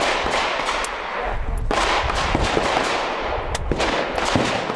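Gunfire at a shooting range: repeated shots with a dense, echoing reverberation, and a sharp report about two seconds in, with more shots around four seconds.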